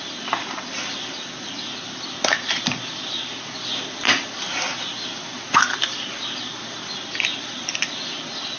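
Hands handling a plastic Kinder Surprise toy capsule: scattered clicks and taps, with one sharp, much louder snap about four seconds in as the yellow capsule is popped open. Birds chirp faintly in the background.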